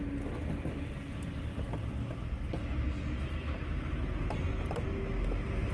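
Steady low background rumble with a few faint scattered clicks.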